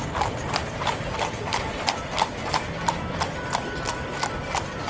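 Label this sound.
horse hooves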